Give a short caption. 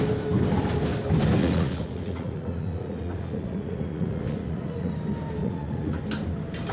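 Cabin noise inside a moving MAZ-105 articulated diesel city bus: engine drone and road rumble under a steady whine, with rattles and knocks from the body.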